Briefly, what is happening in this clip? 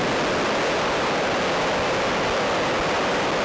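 Loud, steady rushing of fast-flowing floodwater, an even noise without a break.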